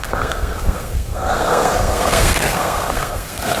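A person breathing close to the microphone, with a long, soft breath through the middle and a few faint clicks early on.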